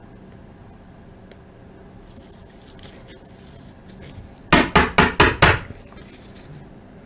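Rigid plastic card top loader tapped against the desk five times in quick succession to seat the card, giving sharp hard clicks that last about a second, after faint rustling as the card is handled.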